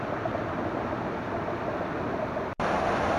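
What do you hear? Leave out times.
Steady rush of running stream water.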